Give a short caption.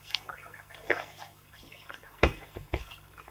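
Slime being kneaded and squished by hand while shaving cream is mixed in: irregular wet squelches with sharp little pops and clicks.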